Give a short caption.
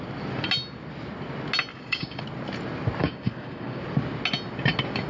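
Steel tire irons clinking and knocking against a steel wheel rim while a tire bead is levered over the rim by hand: scattered sharp metallic taps and clinks, some ringing briefly.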